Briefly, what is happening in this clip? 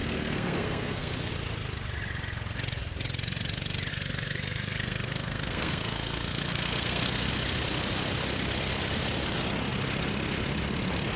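Kart engine running hard throughout, heard up close from the driver's seat.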